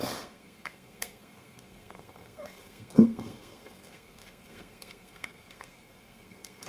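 Light clicks from small lens screws and a screwdriver being handled. Two short vocal sounds stand out above them, one about two and a half seconds in and one near the end.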